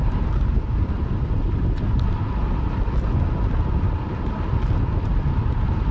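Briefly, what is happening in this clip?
Steady rush of wind buffeting an action camera's microphone on a bicycle moving at race speed, mixed with road and tyre noise, with a faint steady whine running underneath.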